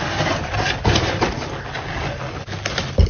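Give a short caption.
Cardboard box being opened by hand, with rustling of the flaps, packing peanuts and a paper card as the card is lifted out.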